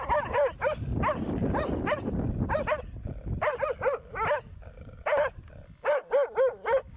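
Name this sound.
dog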